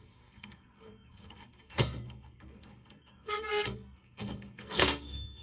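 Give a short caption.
Fingers fumbling a small nut onto the threaded fitting of a gas boiler's flame sensor rod: a few scattered small clicks and knocks of metal parts being handled.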